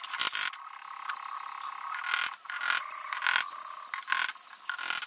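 Hammer blows driving nails into the corners of a pine hive box: a series of irregular sharp strikes, the two loudest about half a second and half a second in. A faint steady high hum lies beneath.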